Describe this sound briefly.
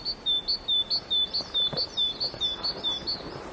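Songbirds singing over a steady outdoor hiss.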